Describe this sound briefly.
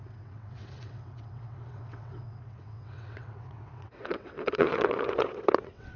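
Ponies jostling at a treat bucket.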